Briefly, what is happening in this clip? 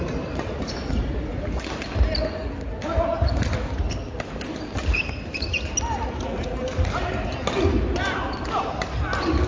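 Badminton rallies on an indoor wooden court: sharp racket strikes on the shuttlecock, thuds of footwork and short squeaks of court shoes on the floor, over a steady murmur of voices in a large hall.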